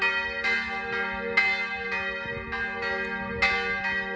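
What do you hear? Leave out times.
Two swinging church bells ringing together to call to service.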